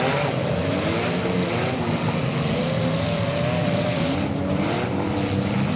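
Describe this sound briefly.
Many compact-car engines running at once, revving up and down and overlapping, with occasional sharp crashes as the cars ram each other.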